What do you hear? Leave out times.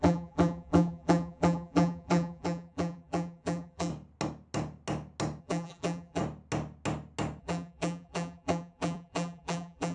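Hammer peening steel rivets through a trowel's blade and handle tang, the blade backed on a steel block.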